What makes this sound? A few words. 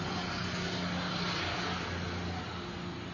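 vehicle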